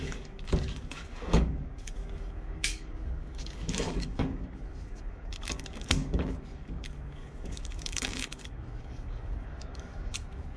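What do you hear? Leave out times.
Plastic wrapping crinkling and tearing as it is pulled off a new metal time-switch enclosure, with several sharp knocks from the box being handled.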